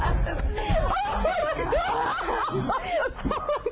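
A man and a woman laughing hard and uncontrollably, in many short rising-and-falling peals.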